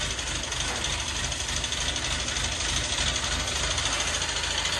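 Mobile crane's engine running steadily, a low, even drone.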